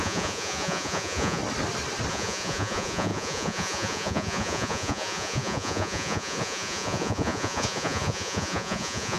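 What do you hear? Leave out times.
Express train running at speed, heard from an open coach door: a steady, loud rush of the wheels on the rails.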